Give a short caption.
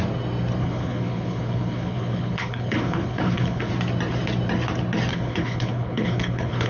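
Metal spatulas tapping, chopping and scraping ice cream on the frozen steel plate of a rolled-ice-cream pan, with a steady low hum underneath.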